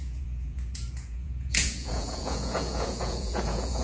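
A handheld torch clicks on just before two seconds in, then its flame gives a steady faint hiss as it is played over wet acrylic paint to bring up cells.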